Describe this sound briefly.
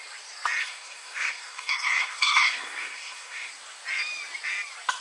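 Aviary birds calling.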